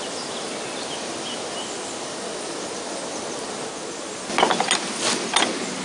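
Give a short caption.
A canal lock's cast-iron paddle gear being worked with a windlass.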